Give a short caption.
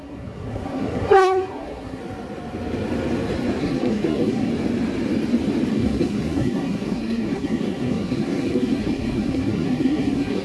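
Freight train hauled by an E.494 electric locomotive.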